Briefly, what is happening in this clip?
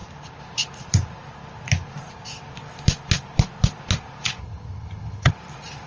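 Small plastic building bricks clicking and snapping together as they are handled and pressed into place. Sharp clicks come one by one.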